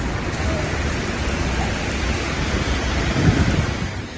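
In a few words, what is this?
rain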